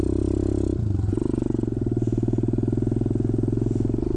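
Kawasaki KLX110 pit bike's small single-cylinder four-stroke engine running steadily under way, heard close up from on board. Its note wavers briefly about a second in, then holds steady.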